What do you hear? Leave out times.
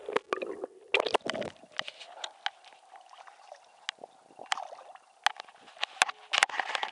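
Sea water sloshing and gurgling around a camera on a fishing line as it is dragged through the water and lifted out. Under it runs a steady hum, and there are scattered sharp clicks in the last part.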